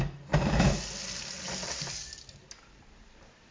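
Kitchen tap running for about two seconds, starting just after a couple of knocks and then shut off.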